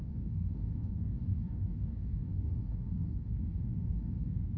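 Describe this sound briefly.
Airliner cabin noise in flight: a steady low rumble of the aircraft's engines and the airflow, with a faint whine that slowly falls in pitch.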